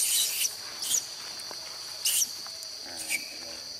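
Steady, high-pitched insect drone in forest, with four short, high squeaky calls over it that drop in pitch at their ends, the first and loudest right at the start.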